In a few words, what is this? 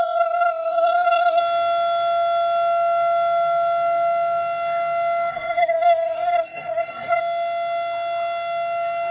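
alarm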